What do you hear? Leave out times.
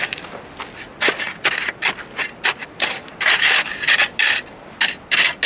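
Metal snow shovel scraping and crunching into packed snow in quick scoops, the snow thrown onto the fire pit to smother the campfire.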